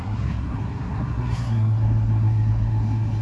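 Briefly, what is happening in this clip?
A low, steady motor hum over outdoor background noise.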